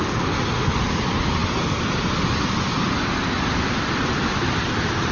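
Steady rushing of shallow water pouring over stones and broken concrete in the breach of a dam, with wind buffeting the microphone.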